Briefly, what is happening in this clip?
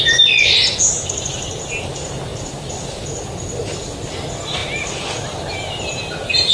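Birds calling in short chirping phrases over a faint, steady outdoor hiss.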